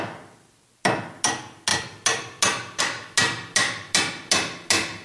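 Steady hammer blows on an old nut threaded onto the end of a Datsun 260Z rear spindle pin, driving the pin through the transverse link bushings. There are about two and a half sharp, short-ringing strikes a second, with one pause of about a second just after the start.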